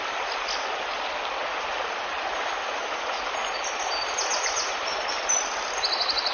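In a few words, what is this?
bird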